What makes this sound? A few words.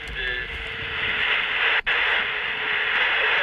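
balloon burner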